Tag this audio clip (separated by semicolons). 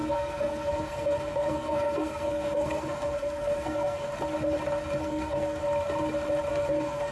soundscape; water; ambiance; ambient; ambience; field-recording; tone; atmosphere; pipe; chill